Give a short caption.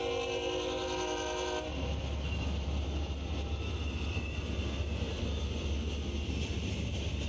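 A freight train's locomotives and double-stack container cars roll past on the rails with a steady low rumble.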